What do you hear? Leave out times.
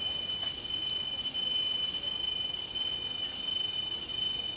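Cicadas calling in chorus: a loud, steady, high-pitched whine.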